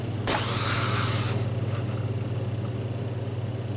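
A comic book page being turned: a brief papery rustle starts about half a second in, lasts about a second and then fades, over a low steady hum.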